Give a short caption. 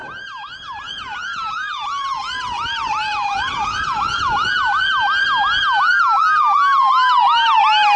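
Emergency sirens on a fire battalion chief's pickup and an E-One Typhoon ladder truck responding to a call.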